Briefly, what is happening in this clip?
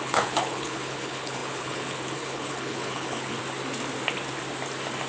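Rice-flour thattai discs deep-frying in oil in an aluminium kadai on medium flame: a steady bubbling sizzle.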